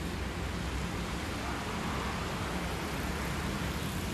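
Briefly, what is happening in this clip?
Steady low rumble of motor traffic and engines, even throughout with no distinct events.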